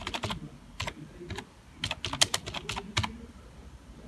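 Computer keyboard being typed on: quick runs of key clicks with short pauses between them.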